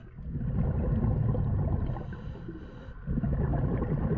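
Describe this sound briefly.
Scuba diver breathing through a regulator underwater.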